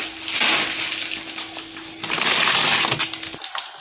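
Frozen food packets in plastic bags being handled in a freezer: plastic crinkling and rustling in two bursts, a brief one about half a second in and a longer one a little past the middle, over a steady low hum. The sound cuts off suddenly near the end.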